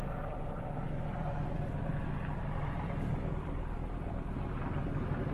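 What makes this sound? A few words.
aircraft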